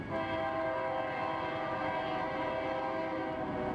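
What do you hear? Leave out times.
Diesel locomotive's multi-chime air horn blowing for the grade crossing as a BNSF stack train approaches.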